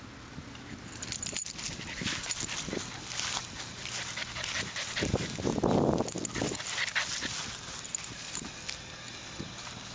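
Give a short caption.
A chocolate Labrador puppy panting and snuffling close to the microphone, over a crackly rustle of grass and handling.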